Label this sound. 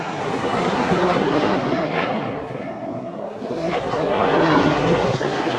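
ocean waves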